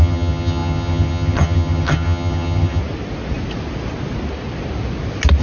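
Hatchet chopping a thin wooden plank into kindling: two sharp chops about half a second apart, then another near the end.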